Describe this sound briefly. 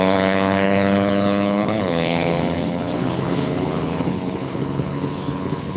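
Drag-racing motorcycles revving hard and pulling away down the strip, the engine note climbing and dropping in steps as they change gear.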